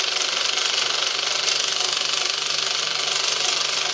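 1960s cinema film projector running, its film-advancing mechanism making a rapid, even clatter over a steady low hum.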